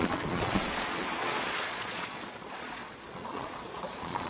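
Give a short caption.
Steady lapping and running water of a polar bear's pool.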